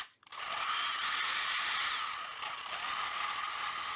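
Hitachi 12V cordless impact driver running free with no load, its motor whine rising and falling as the trigger is squeezed and eased. It stops sharply just after the start, then spins up again. The tool is being run to check its variable speed, brake and reverse, which the seller calls OK.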